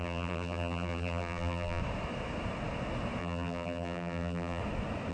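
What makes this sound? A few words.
ambient noise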